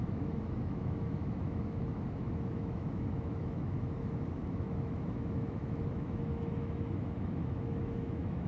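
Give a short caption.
Cabin noise of an Airbus A319 airliner descending on approach.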